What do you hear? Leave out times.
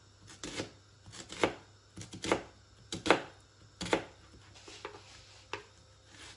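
A knife chopping an onion finely on a plastic cutting board.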